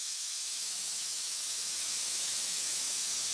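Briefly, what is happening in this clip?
Steam venting from a small wood-fired vertical boiler under pressure in a loud, steady hiss.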